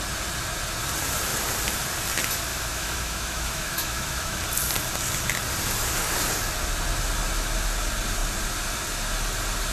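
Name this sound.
paper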